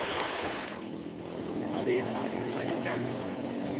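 A steady engine hum starts about a second in, after a short stretch of hissing noise, with a few brief higher sounds over it.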